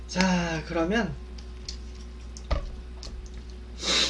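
A sharp click as a plastic water bottle's cap is twisted, followed by a man's wordless hum with a gliding pitch lasting about a second. A single dull thump comes near three seconds in.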